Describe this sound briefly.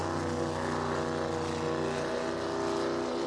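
High-performance offshore powerboat engines running hard at speed, a steady loud engine drone with strong low tones.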